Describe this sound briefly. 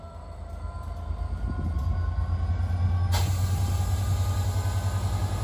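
A GWR passenger train running past along the platform, with a steady hum and regular clicks of wheels over rail joints.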